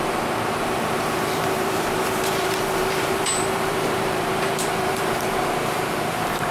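Inside a Bombardier R62A subway car: the car's steady rumble and hum, with one sharp metallic clank about three seconds in that rings briefly.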